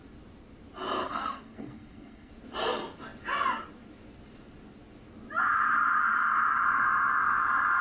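A woman's panicked gasps and sharp breaths, three of them, from a TV episode playing. About two-thirds of the way in, a loud, steady, high-pitched sound starts and holds to the end.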